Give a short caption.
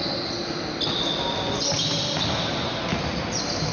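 Basketball play on a hardwood gym floor: sneakers squeaking in short, high-pitched chirps several times, and the ball bouncing, over the echoing hum of a large sports hall.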